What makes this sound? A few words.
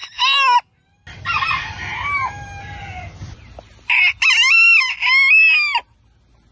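rooster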